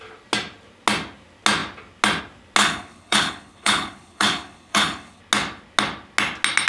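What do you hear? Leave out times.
Hand hammer forging a red-hot iron bar on an anvil.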